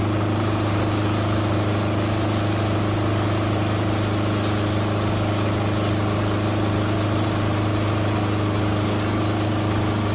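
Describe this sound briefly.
Motor-driven multi-purpose chopper-shredder running steadily as it shreds green plant material, a constant low hum with no let-up.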